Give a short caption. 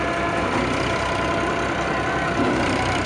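Massey Ferguson 5245 DI tractor's diesel engine running steadily, driving a paddy thresher that runs along with it, with a steady hum near 1 kHz over a continuous low engine beat.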